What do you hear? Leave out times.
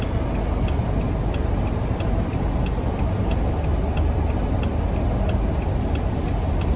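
Car cabin rumble while the car idles at a traffic light, with a turn-signal indicator ticking steadily.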